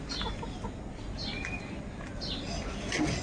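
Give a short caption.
House crows at a food bowl.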